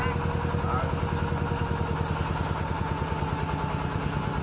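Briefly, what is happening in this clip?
Boat engine running steadily.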